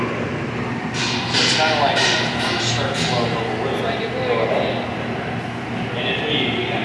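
Short puffs of breath blown into a glassblowing blowpipe to inflate the hot glass gather, clustered a second and a half to three seconds in, over the steady drone of the studio's furnaces and fans.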